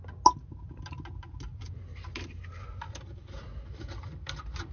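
Small clicks and taps of a plastic thinner bottle and a small plastic mixing cup being handled while thinner is added to paint, with one sharper click about half a second in. A faint low hum runs underneath.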